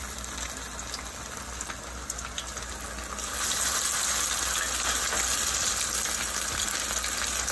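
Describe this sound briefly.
Salmon patties frying in hot oil in a skillet, sizzling. After a few faint clicks.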